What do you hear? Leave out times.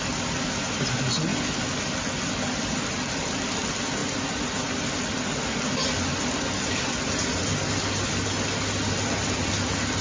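Spiced onion sauce simmering and sizzling in a pan on a gas hob, a steady bubbling hiss.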